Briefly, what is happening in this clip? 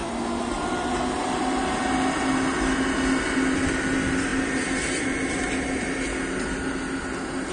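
Passenger coaches of a train hauled by an EP2K electric locomotive rolling past as the train slows into the station.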